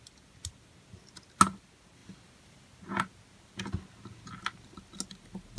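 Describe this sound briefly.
Plastic Lego pieces clicking as they are handled and snapped together by hand: faint, irregular sharp clicks, sometimes in quick little clusters.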